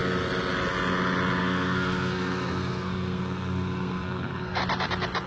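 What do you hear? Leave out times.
Nitro 200 paramotor's engine and propeller droning in flight, a steady hum that slowly fades as the aircraft moves away.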